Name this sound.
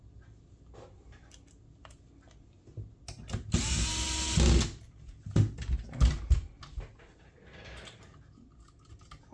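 cordless screwdriver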